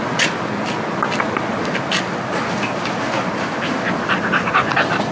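Young boxer puppy panting quietly, with a few faint sharp clicks.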